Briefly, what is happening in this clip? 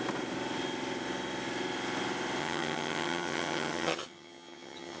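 A boat's engine running steadily, heard from the cabin below deck.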